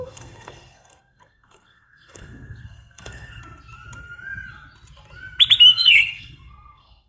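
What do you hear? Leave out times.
Black-crested bulbul (kutilang emas) singing clear whistled phrases in three bursts.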